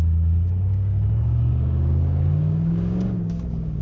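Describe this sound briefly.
Cammed GM 4.8 L V8 with a muffler delete, heard from inside the cab.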